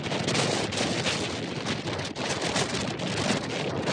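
Gusting storm wind rushing over the microphone, an uneven noise that surges and eases.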